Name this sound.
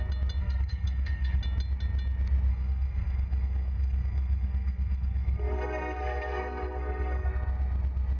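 train horn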